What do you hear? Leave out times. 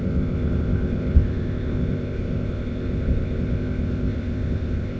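Motorcycle engine running at low, fairly steady speed.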